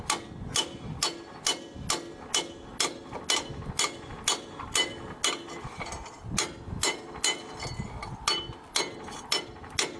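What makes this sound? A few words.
hammer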